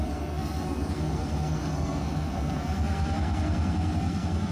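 Kansas City Southern streamlined diesel locomotives passing close by, a steady low engine rumble mixed with wheel-on-rail noise.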